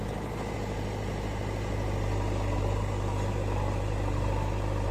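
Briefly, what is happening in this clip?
Diesel engines of a JCB 3DX backhoe loader and a Massey Ferguson tractor running with a steady low hum as the backhoe loads soil.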